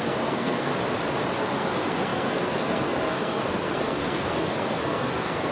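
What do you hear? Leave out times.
Tall mountain waterfall plunging down a rock cliff: a steady, unbroken rush of falling water.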